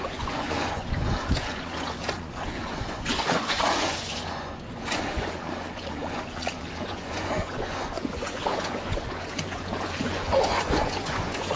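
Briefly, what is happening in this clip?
Paddle blades dipping and pulling through lake water beside an Epic V9 surfski, with water rushing along the hull and wind on the microphone.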